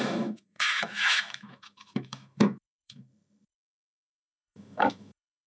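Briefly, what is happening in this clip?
Small magnetic balls clicking sharply as they snap together, in quick clusters of clicks with short pauses between. Softer rattling of balls runs among some of the clusters.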